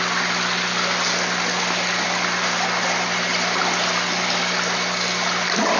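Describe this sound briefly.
Steady trickle of water running into an indoor koi pond over a constant low hum.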